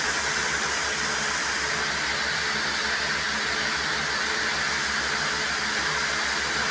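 Compressed air blasting muddy water up out of a borewell casing in a steady, gushing rush. Under it runs the low, evenly throbbing drone of the engine driving the high-pressure air compressor: the borewell is being flushed clean.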